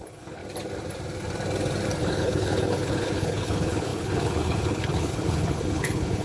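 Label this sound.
boat engine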